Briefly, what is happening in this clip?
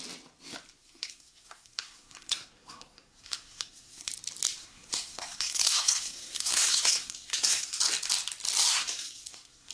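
Close-miked eating and food-handling sounds in a string of short bursts: packaging crinkling and tearing, potato chips crunching, and soft jelly candy being handled.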